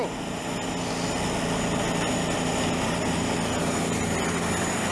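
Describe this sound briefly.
A Larue truck-mounted snowblower's diesel engine runs steadily under load as it blows snow into a tractor-trailer, with the truck running alongside.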